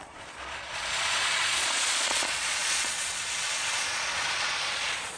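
Homemade pipe rocket motor with a medium nozzle burning on a static test stand: a rushing hiss of thrust that builds over the first second or so, is loudest around two seconds in, then burns steadily and stops near the end.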